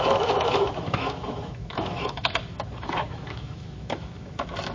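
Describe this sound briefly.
Electric sewing machine running a straight stitch in two short runs.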